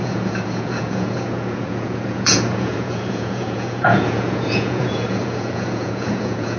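Wooden rolling pin rolling out a filled paneer paratha on a round wooden board: faint rubbing, with two sharp knocks about two and a half and four seconds in.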